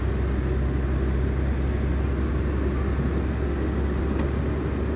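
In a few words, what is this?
diesel engine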